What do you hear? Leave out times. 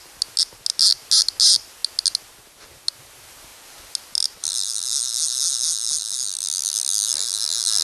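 Fly reel's click-pawl ratchet buzzing while a salmon is being played on a fly rod.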